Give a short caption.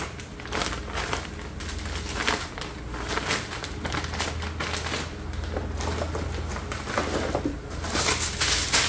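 Printed paper sheets rustling and foil blister packs crinkling and crackling as pills are pressed out and sorted by hand, in short irregular bursts.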